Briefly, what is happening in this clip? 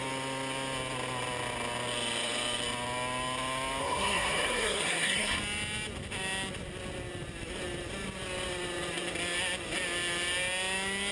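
KZ125 shifter kart's 125 cc two-stroke engine heard from onboard, running hard on track with its pitch rising and falling again and again as it accelerates and slows.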